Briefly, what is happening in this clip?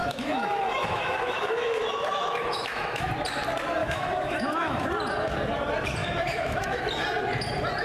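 Basketball bouncing on a hardwood gym floor during play, under steady spectator chatter and calls in a large gymnasium.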